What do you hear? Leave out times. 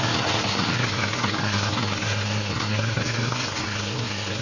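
A vehicle engine running steadily at idle.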